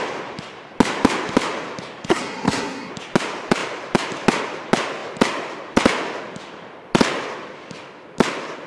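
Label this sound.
fireworks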